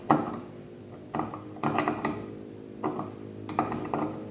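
A hand screwdriver backing screws out of a metal box lid: clusters of short clicks and scrapes about every half second to a second as the screwdriver is turned, over a faint steady hum.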